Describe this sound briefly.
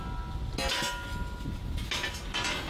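Heavy sheet-steel fire pit panels clanking and scraping as a side panel is lifted and worked into its slots, with many small knocks and clinks.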